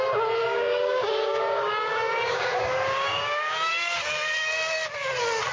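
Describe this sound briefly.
2012 Formula One cars' 2.4-litre V8 engines at high revs, several heard at once, each pitch climbing through the gears and dropping on the downshifts into corners.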